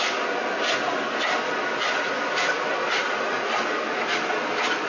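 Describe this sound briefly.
Chef's knife chopping green onions on a wooden cutting board.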